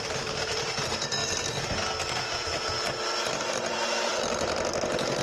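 Electric hand mixer running steadily on medium speed, its beaters churning cake batter in a mixing bowl: a continuous motor whine with a busy rattle of the beaters, a little louder near the end.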